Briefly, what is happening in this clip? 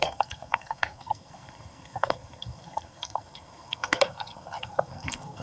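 A dog chewing and crunching a raw kangaroo spine.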